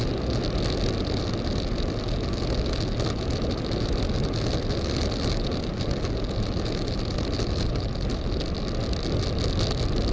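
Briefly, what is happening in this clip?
Loud, steady wind rush on the microphone of a bicycle-mounted camera descending at speed.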